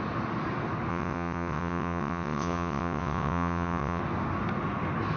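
Car wash running: a steady rumble and hiss of machinery and water, with a faint click about two and a half seconds in.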